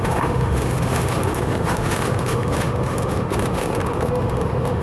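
Clear plastic zip-lock bag crinkling faintly in the hand as a bagged tool holder is picked up and handled, over a low steady electrical hum.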